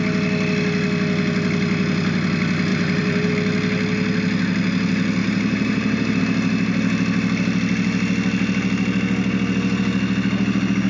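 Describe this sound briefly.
Leguan bridge-laying tank on a Leopard 2 chassis, its V12 diesel engine running steadily while the hydraulics slide the bridge sections out, with a thin whine over the engine note.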